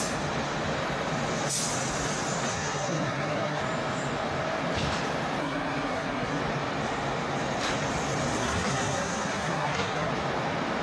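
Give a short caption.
Electric train running through a station, a steady rumble with a faint whine, and a run of sharp, irregular high ticks through the first two-thirds.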